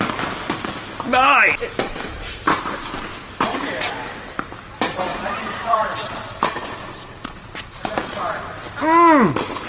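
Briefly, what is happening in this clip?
Tennis ball struck by rackets and bouncing on an indoor hard court during a rally, sharp pops ringing in a large echoing hall.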